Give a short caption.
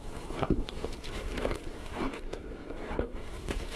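Shaved ice crunching and crackling as it is bitten and chewed, a dense, continuous run of small cracks.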